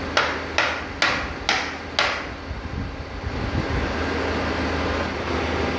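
Combination woodworking machine's motor running steadily, unloaded, with a low hum. In the first two seconds about six sharp knocks come at roughly two a second, then only the hum.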